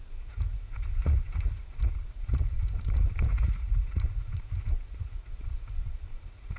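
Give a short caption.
Mountain bike clattering and rattling as it rolls over wooden ladder bridges and rough dirt trail.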